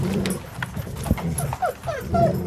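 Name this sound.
dog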